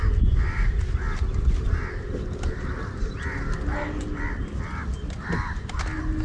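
Crows cawing over and over, a steady run of short harsh calls about two a second.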